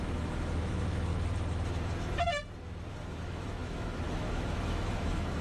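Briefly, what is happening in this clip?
Lorry's diesel engine running steadily under load, heard from inside the cab as the truck climbs a hill road.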